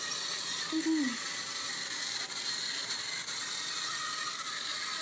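Battery-powered toy train engine running along wooden track, its small motor and gears giving a steady whir. A short voice sound comes about half a second in.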